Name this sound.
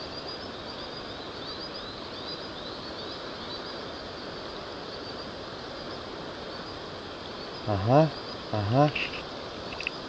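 ambience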